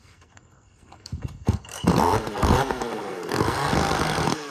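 Ruby 320 two-stroke chainsaw being pull-started: it catches about two seconds in and runs, its revs rising and falling as the throttle is worked. The used saw starts and runs.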